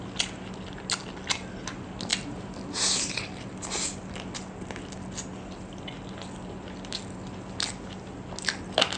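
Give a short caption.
Close-up eating of Korean fried chicken: biting and chewing, with many short sharp crunches and mouth clicks coming in clusters. A steady low hum runs underneath.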